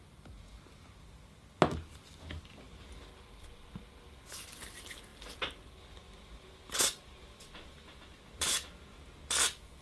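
A metal plane knocks once on a hard floor as it is set down, then an aerosol can sprays penetrating oil through a thin straw nozzle onto a rusted screw in several short hissing bursts a second or two apart.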